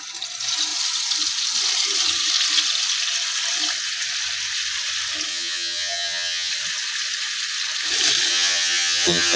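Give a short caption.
Marinated chicken pieces sizzling in hot oil in a frying pan.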